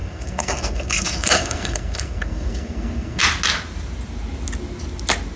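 Fingers handling a soft, liquid-filled squishy stress ball, making a few short, sharp sticky clicks and crackles. The loudest comes about a second in, and there is a pair near the middle.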